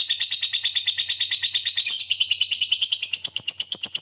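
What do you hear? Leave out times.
Lovebird giving a long ngekek: a rapid, high-pitched chattering trill that runs on without a pause.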